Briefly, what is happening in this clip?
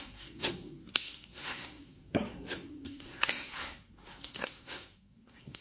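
Hands kneading, pressing and folding a thick glitter slime packed with water balls and sequins.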